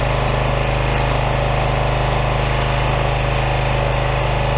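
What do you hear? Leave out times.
Small gas engine of a Craftsman 27-ton log splitter running steadily, driving the hydraulic pump while the ram splits a large firewood round; its note dips briefly a few times.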